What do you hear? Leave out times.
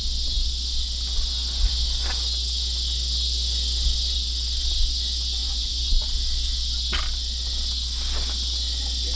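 Steady, high-pitched evening insect chorus over a low steady rumble.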